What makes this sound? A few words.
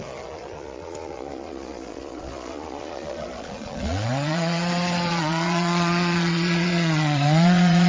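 chainsaw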